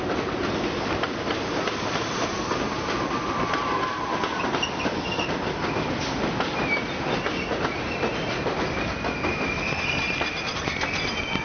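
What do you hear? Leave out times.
St. Louis Car Company R42 subway train running in on an elevated steel structure.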